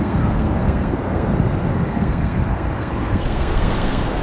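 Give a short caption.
NASA launch pad water deluge system releasing a torrent of water into the flame trench: a steady rush of pouring, crashing water.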